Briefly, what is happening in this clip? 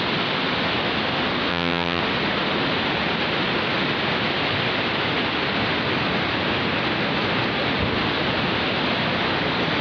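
Steady, unbroken rush of fast-flowing water pouring over a dam and down the river gorge.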